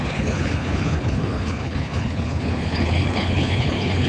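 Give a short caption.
Steady low rumble of a diesel-hauled passenger train running away down the track.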